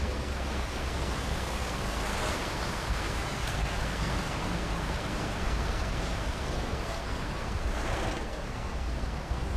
菜園溼地公園, Magong City - Wetland Park
In the Wetland Park, Traffic Sound, Birds singing, Forest
Zoom H6 +Rode NT4
23 October 2014, 11:16